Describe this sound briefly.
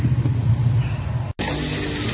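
Mixer grinder running briefly to coarsely crush coconut, cumin, green chilli and garlic.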